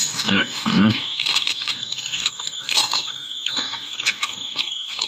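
A crispy fried snack being bitten and chewed, with a run of sharp, irregular crunches starting about one and a half seconds in.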